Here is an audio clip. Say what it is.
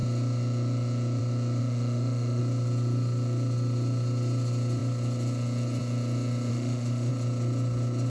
Sound effects > Objects / House appliances
MACHAppl-Samsung Galaxy Smartphone, CU Garburator, Turn On, Run, Off Nicholas Judy TDC
A garburator turning on, running and turning off.
Phone-recording, turn-off